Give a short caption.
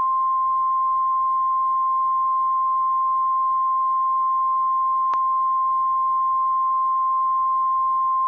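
Steady 1 kHz line-up tone, the reference tone recorded with colour bars at the head of a videotape for setting audio levels. It holds one pitch at a constant level.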